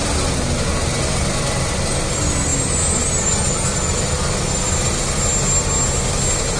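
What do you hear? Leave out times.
2018 Gillig Low Floor 29-ft CNG transit bus under way, heard from on board: steady engine and road rumble, with the engine note rising and falling several times as it pulls away and slows. Faint high-pitched squeaks come and go.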